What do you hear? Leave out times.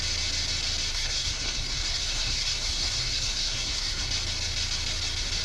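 Steady static hiss over a low electrical hum, unchanging throughout, with no distinct knocks or voices.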